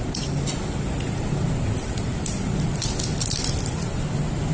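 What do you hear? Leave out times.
Crab shell being cracked and picked apart by hand with a small utensil: scattered sharp little clicks and crackles at irregular intervals over a faint steady hum.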